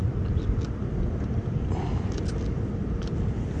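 Steady low outdoor rumble, with a few short, faint spritzes from the trigger pump spray bottle of fish-attractant scent being sprayed onto a soft-plastic tube jig.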